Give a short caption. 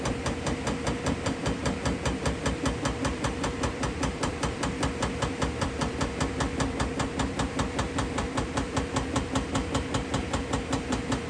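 JCB excavator's engine running steadily with a hydraulic hum.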